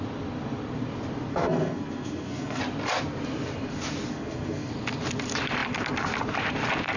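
Kitchen handling noises. A loud, dull thump like a cupboard door shutting comes about one and a half seconds in, then a single sharp knock about three seconds in. Near the end there is a quick run of light knocks and rattles while a plastic milk jug is handled.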